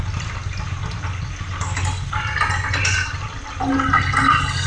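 Water pouring in a thin stream from a steel vessel into a pan of milk and vermicelli, trickling and splashing over a steady low hum. A brief louder sound comes near the end.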